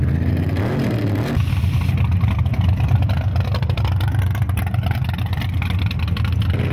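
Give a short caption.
Drag-race car engines at a dragstrip.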